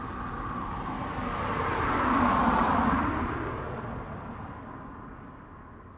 Soundscapes > Nature
A recording of a train and cars passing by.
recording, Field, residential, train, car, ambience